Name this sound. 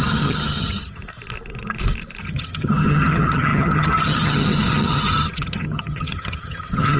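diver breathing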